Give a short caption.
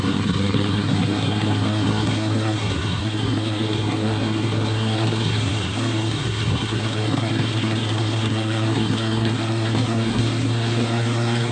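Motorcycle engine running steadily while riding.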